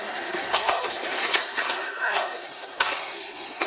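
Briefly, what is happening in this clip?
Rice cake popping machine running.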